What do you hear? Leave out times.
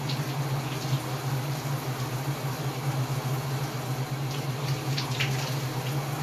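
Water running steadily in a continuous rush over a low steady hum, with a few faint splashes.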